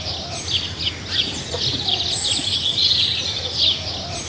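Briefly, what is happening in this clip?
A dense chorus of small birds chirping and twittering rapidly and continuously.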